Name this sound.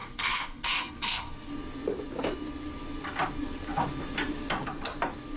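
file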